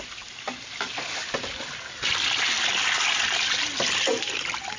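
Water poured from a steel pot into a large iron wok of fish pieces, splashing and hissing for about two seconds starting about two seconds in, with a few light knocks around it.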